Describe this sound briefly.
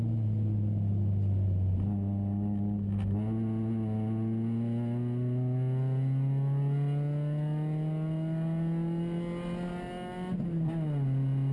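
Chevrolet Chevy Superturismo race car's four-cylinder engine heard from inside the cabin, pulling hard with its pitch climbing over long stretches and dropping sharply four or so times as the driver shifts gear or lifts for corners.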